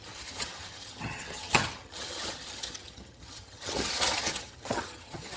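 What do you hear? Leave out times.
Bubble wrap and plastic packaging crinkling and rustling in several bursts as it is pulled off a box by hand.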